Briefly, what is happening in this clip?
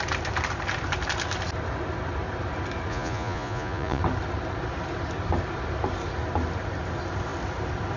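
Beaten eggs sizzling in a hot non-stick frying pan.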